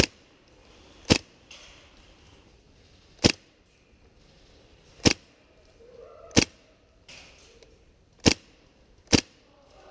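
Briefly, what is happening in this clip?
Gas-blowback airsoft gun fired in single shots.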